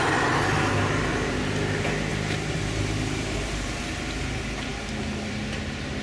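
A motor vehicle passing by and moving away, its tyre and engine noise fading slowly to a low hum.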